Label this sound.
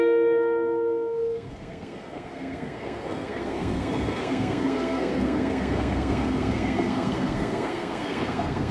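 freight train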